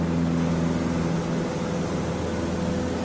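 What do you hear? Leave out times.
Cessna's piston engine and propeller running steadily during the takeoff and climb-out, heard from inside the cabin.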